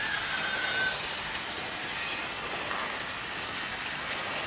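Steady mechanical running noise, with a thin high whistle held through about the first second.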